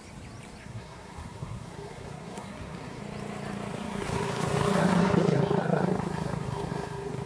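A motor vehicle's engine passing by. It grows steadily louder to a peak about five seconds in, then fades away.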